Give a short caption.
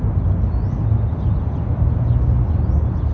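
Steady low rumble with many faint, short, high chirps of small birds throughout.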